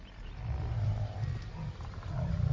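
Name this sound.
animal grunts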